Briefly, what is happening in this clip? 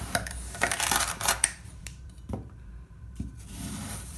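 Chef's knife slicing through packed kinetic sand, a crisp crunch with each cut.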